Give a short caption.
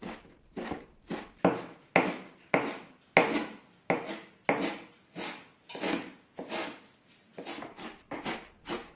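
Kitchen knife chopping fresh dill and parsley on a cutting board.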